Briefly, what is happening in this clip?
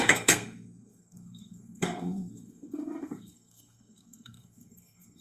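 Kitchen cookware being handled, clattering in several sharp knocks and clinks.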